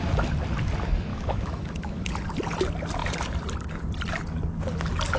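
A hooked fish splashing and thrashing in shallow water as it is reeled onto the bank. The splashes come as an irregular run of sharp slaps, thickest in the second half.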